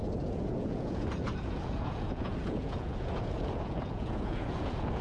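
Steady wind noise on the action camera's microphone, over water washing along the hull of a sailboat heeled under sail in a strong breeze, with a few faint clicks.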